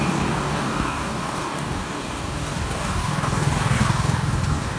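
A motor vehicle's engine passes on the road, its hum growing to a peak about three to four seconds in and then easing, over steady wind and road noise from riding along on a bicycle.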